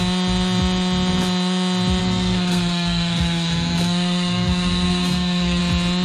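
Stihl MS261C two-stroke chainsaw at full throttle, cutting through a log. The engine note holds steady under load throughout.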